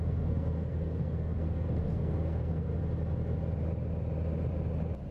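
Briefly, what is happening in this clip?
Single-engine light aircraft's four-cylinder Lycoming piston engine and propeller droning steadily in flight, heard inside the cockpit.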